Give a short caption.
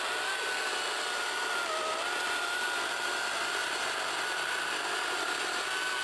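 Echo DCS-5000 56V battery chainsaw running and cutting through a log.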